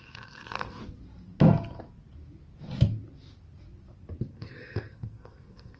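Water pouring into seasoned besan (gram flour) in a plastic tub, stopping about half a second in. Then two dull knocks, the louder one just under one and a half seconds in, and a few light spoon clicks as the batter is stirred.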